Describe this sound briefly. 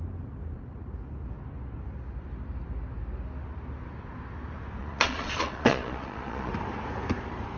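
Steady low rumble of city traffic.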